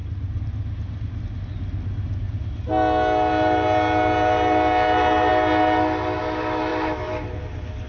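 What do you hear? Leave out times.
Diesel freight locomotive air horns sounding at a grade crossing.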